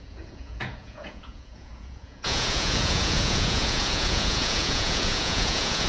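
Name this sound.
machining center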